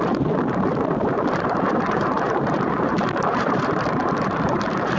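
Steady jet noise of a departing Airbus A320-214 climbing out after takeoff, its CFM56-5B turbofans at climb power, with wind buffeting the microphone.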